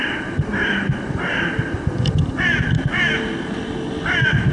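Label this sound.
crow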